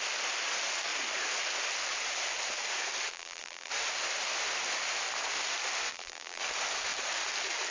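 Steady hiss of rain falling on leaves and ground, with no letting up.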